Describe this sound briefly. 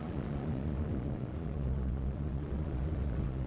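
Wind buffeting the microphone over the rushing wash of a cargo ship's bow wave as it runs at sea, with a steady low rumble underneath and gusts that come and go.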